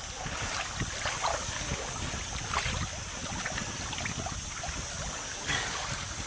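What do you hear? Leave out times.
Wind rumbling on the microphone, with scattered light clicks and crunches of pebbles underfoot on a shingle shore.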